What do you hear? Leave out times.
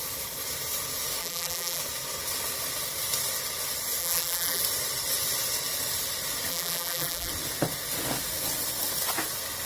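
Hookah charcoal heating on a wire-mesh screen: a steady hiss with a few sharp crackles as the coal catches and glows.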